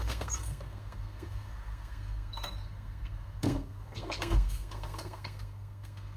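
A few light clicks, then two sharp knocks about a second apart, over a steady low hum.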